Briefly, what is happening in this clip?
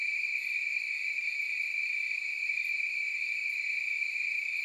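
A chorus of crickets, many chirping at once in a steady, unbroken high-pitched drone.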